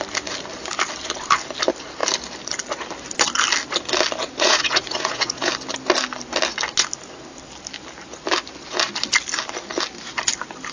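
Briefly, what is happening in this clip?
Close-miked eating sounds: biting and chewing a Kyochon soy-sauce fried chicken drumstick, with many sharp crackles and clicks from the crisp skin and mouth.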